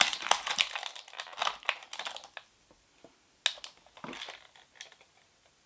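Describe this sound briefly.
Thin clear plastic packaging crinkling and crackling as fingers pull it open to get small plastic charms out.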